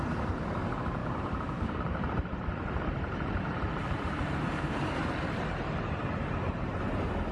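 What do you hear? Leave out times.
Road traffic: a steady rumble of motorcycle and car engines and tyres.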